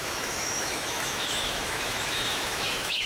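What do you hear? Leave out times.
Outdoor forest ambience.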